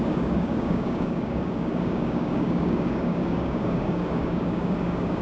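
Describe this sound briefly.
A car driving at a steady speed: continuous road and engine noise with a steady low hum.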